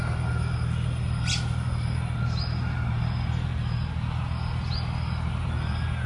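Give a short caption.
Small songbirds calling.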